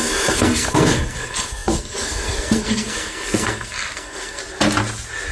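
Footsteps and scuffs on rocky, gritty ground inside a narrow stone cave passage: irregular knocks about once a second, with a close, boxy echo.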